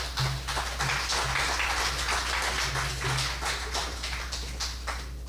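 Audience applauding: many hands clapping in a dense patter that thins out and fades near the end.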